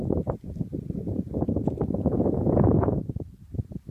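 Wind buffeting the microphone in gusts, loudest about two to three seconds in and easing off near the end.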